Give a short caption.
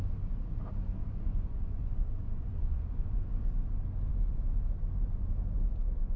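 A car driving, heard from inside its cabin: a steady low rumble of engine and road noise, with a few faint ticks.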